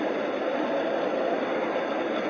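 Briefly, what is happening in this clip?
Steady running noise of a ridden 5-inch gauge miniature train, a small scratch-built locomotive with a rider car and carriages rolling along the track.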